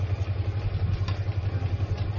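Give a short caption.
A Pro Sportdog Gym curved dog treadmill rumbling as a dog runs on it: a loud, steady low rumble with a quick flutter, and a few faint clicks.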